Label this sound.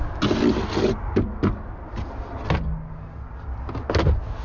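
car door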